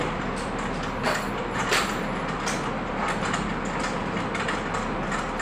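Curtain hooks clicking and scraping against a curtain rod as a curtain is unhooked, a few separate clicks over a steady background noise.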